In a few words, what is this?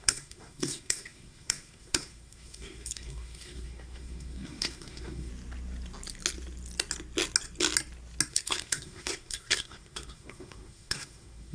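noodle slurping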